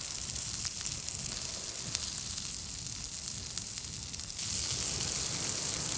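Asparagus sizzling in butter and coconut oil in a cast-iron skillet: a steady crackling hiss with faint pops, a little brighter from about four and a half seconds in, over a low rumble.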